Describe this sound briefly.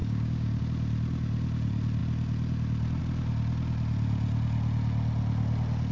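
Suzuki Hayabusa inline-four engine idling steadily through an Akrapovic exhaust, with an even low tone and no revving.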